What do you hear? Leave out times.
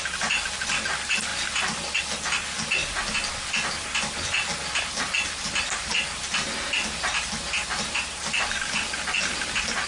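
Ross yoke low-temperature Stirling engine running on the heat of a mug of hot water.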